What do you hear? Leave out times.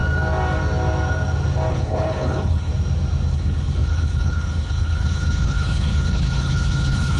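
Diesel freight locomotive horn played as a horn show.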